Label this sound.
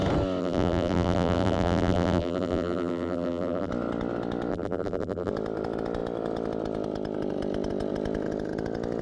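chainsaw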